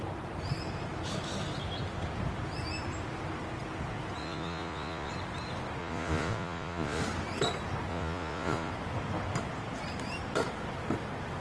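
Stunt scooter rolling on skatepark concrete, with a few sharp knocks of the wheels and deck hitting the ground and ledges in the second half, the loudest about ten seconds in. A steady low rumble lies underneath, with a few faint bird chirps in the first half.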